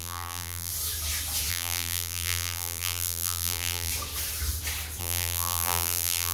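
Water spraying from a hose's shower nozzle onto a Rottweiler puppy's wet coat and splashing onto the plastic floor mats: a steady hiss of running water, with a low hum underneath.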